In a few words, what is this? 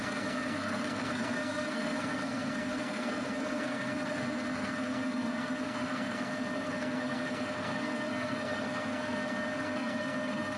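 metal lathe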